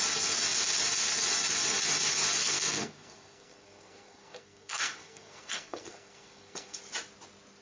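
Electric arc welding: the arc crackles and hisses steadily with a low mains-frequency hum for about three seconds, then cuts off suddenly. After that, a few light, sharp taps or clicks.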